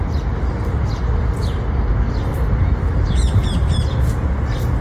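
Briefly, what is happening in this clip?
Outdoor ambience: small birds chirping in short calls now and then.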